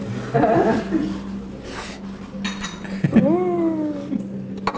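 A single meow-like cry lasting about a second, rising sharply and then sliding down in pitch. A few dishes clink just after it, over a steady low hum.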